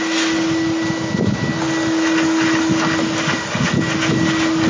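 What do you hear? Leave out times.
Vacuum cleaner running through a GutterVac pole and hose, sucking debris out of a roof gutter: a steady motor hum under rushing air, with irregular crackles of debris drawn up the tube.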